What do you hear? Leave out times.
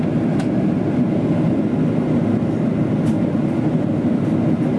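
Steady cabin roar of a Boeing 777-300ER in descent, heard from a window seat beside its GE90-115B engine: engine noise and rushing airflow. Now and then there is a faint click.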